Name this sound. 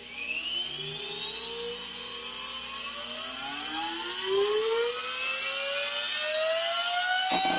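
vacuum motor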